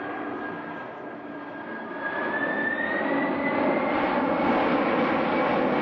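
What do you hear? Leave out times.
Airbus Beluga's jet engines running in flight, a steady rushing roar with a high whine.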